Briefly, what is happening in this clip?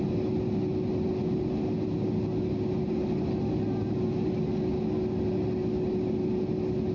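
Steady cabin noise inside a Boeing 767-400ER airliner in flight: a deep, constant rush of engine and airflow noise with a steady hum running through it.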